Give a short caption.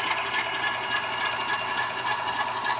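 Model locomotive's sound decoder playing an Alco 244 diesel engine sound through its small onboard speakers as the model runs.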